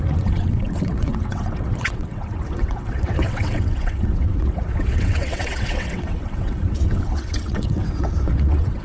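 Water sloshing against the hull of a moving kayak, with a steady low wind rumble on the microphone. A single sharp click about two seconds in, and a brief splashing hiss around five seconds in.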